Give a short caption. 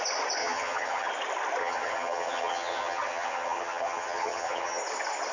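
Running water of a small stream babbling steadily while songbirds chirp.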